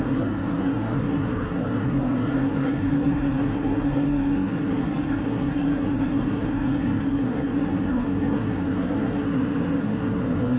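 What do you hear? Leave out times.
Snowmobile engine running at a steady trail speed.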